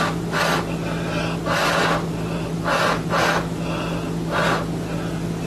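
Short puffs of breath blown by mouth onto wet acrylic pour paint to push it out across the canvas, about six puffs, unevenly spaced, over a steady low hum.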